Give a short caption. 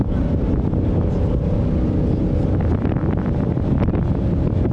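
Inboard engine of a 28-foot Nordic Heat V-hull powerboat running at a steady high-speed cruise, a constant drone, with wind buffeting the microphone and water rushing along the hull.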